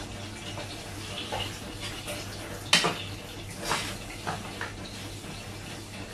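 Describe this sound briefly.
Metal spoon scraping and clinking against a pot while a moist mix of chopped chicken is stirred, in irregular strokes.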